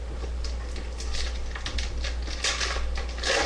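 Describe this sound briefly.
Hockey trading cards being handled and flipped through: a few soft, brief rustles and slides of card stock.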